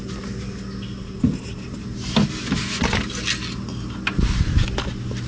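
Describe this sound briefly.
Scattered clunks, taps and scrapes from hands working in a side-by-side's engine bay, with the oil jug and dipstick being handled.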